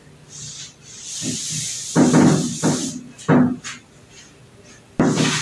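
Cloth duster wiping chalk off a blackboard: a faint rubbing hiss that comes in stretches as the cloth sweeps across the board, with a few heavier strokes around the middle.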